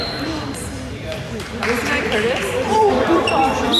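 A handball bouncing on a hardwood gym floor with a few sharp knocks, players calling out from about halfway through, and a referee's whistle starting right at the end.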